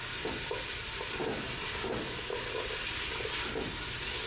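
Mirepoix of diced onions, carrots and celery sizzling steadily in avocado oil in a stainless steel stock pot, as a spatula stirs it and knocks and scrapes against the pot about seven times. The sizzle is the sign that the vegetables are sautéing and softening.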